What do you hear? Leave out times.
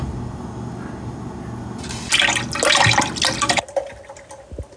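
Coconut milk poured from a carton into a pot, with two loud splashing stretches.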